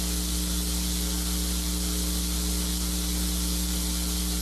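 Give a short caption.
Steady low electrical hum with a layer of hiss: the recording's noise floor.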